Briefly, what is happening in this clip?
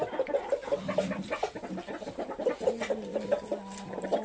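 Spoon stirring and scraping semolina upma in a heavy kadhai, a rapid run of short clicks. Over it, an animal in the background gives many short pitched calls.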